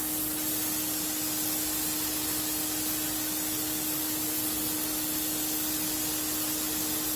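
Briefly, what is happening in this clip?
Graco FinishPro HVLP 9.5 turbine paint sprayer running with a steady whine while the spray gun hisses out paint.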